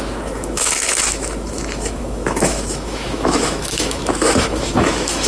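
Biting into a piece of buttered crusty baguette, with a loud crunch of the crust about half a second in, then crackly chewing of the crust in short bursts.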